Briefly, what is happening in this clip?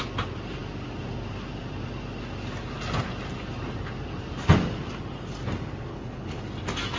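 Sack-wrapped bales of dried stalks being heaved onto a truck's steel bed, with several thumps and knocks.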